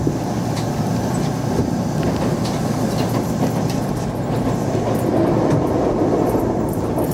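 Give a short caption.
Kintetsu electric train running slowly, heard from inside its cab.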